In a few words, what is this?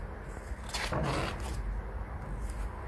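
book pages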